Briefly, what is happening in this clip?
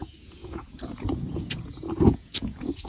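A horse's breathing and mouth noises close to the microphone: irregular soft clicks and rustles.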